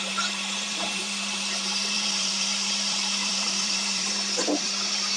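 Metal lathe running with a steady hum as it spins a motorcycle fork part in its chuck; a higher hiss grows about two seconds in, and there is a brief knock near the end.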